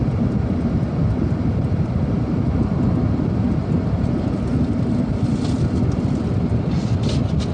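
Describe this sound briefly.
Steady low rumble of road noise heard inside a moving car.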